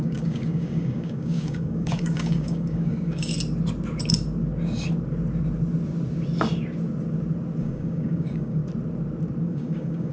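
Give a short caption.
Small plastic and metal parts of an FPV drone being handled and fitted by hand: scattered light clicks and taps of propeller guards, propellers and small screws, over a steady low hum.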